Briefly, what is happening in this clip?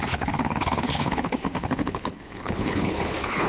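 Toyota Venza AWD engine revving under load as the car drives over uneven packed snow, its studded winter tyres crunching and scrabbling for grip.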